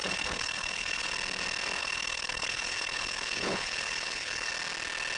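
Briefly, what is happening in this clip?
Thunder Tiger Titan X50 electric RC helicopter in flight, heard from on board: a steady high whine from its electric motor and drivetrain, held at a constant pitch. A few soft knocks come through now and then.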